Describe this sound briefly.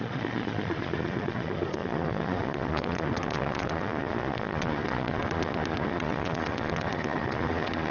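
AC double-decker express train running at speed, heard from the open coach doorway: a steady loud rush of wheel rumble and wind.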